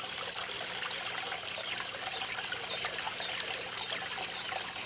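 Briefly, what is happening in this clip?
Garden fountain water trickling and splashing steadily.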